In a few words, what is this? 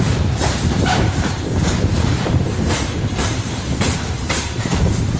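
freight train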